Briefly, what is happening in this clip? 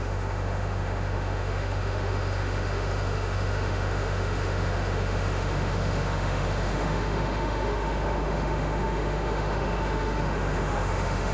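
Massey Ferguson 385 tractor's diesel engine running steadily at low revs.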